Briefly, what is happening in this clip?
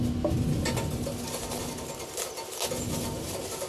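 Scattered clinks and knocks of metal gas-grill parts being handled, with plastic bubble-wrap packaging rustling as the propane regulator and hose are unwrapped. A steady low hum runs underneath.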